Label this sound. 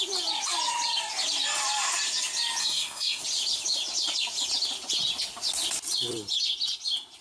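rooster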